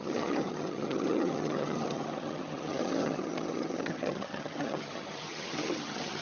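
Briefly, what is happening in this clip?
Skateboard wheels rolling over pavement in a continuous rumble that swells and fades.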